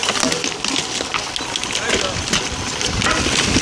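Mountain bike rolling fast over leaf-covered dirt singletrack: a steady rush of tyre and trail noise with many sharp, irregular clicks and rattles from the bike.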